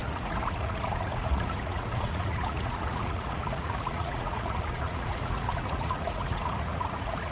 龍泉溪, Changhua City - Small streams
Small streams, Traffic sound
Zoom H2n MS+XY
Changhua City, Changhua County, Taiwan, 15 February